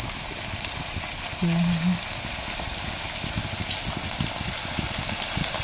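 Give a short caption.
A steady hiss dotted with small crackles and clicks.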